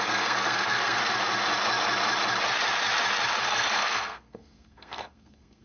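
An $8 mini sewing machine from Temu running steadily, stitching through two layers of 1000-denier Cordura with its stock thread. It stops suddenly about four seconds in, and a short handling noise follows about a second later.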